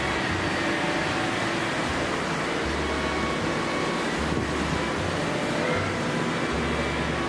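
Several O-gauge model trains running on a layout at the same time: a steady rolling noise of wheels on track, with a low rumble that comes and goes every second or so.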